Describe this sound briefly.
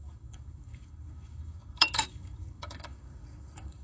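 Open-end wrench clinking on the steel fuel line nut at the fuel pressure regulator as the nut is worked loose: a few scattered metallic clicks.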